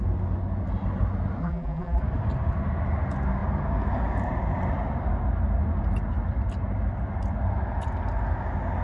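Steady low rumble of the car's interior, with a few faint clicks of chewing.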